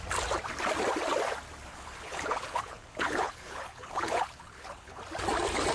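Shallow water sloshing and splashing in repeated swells about once a second, louder near the end as a toy is splashed through it by hand.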